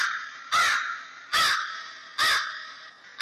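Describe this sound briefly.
Crow cawing: runs of about four caws separated by short pauses.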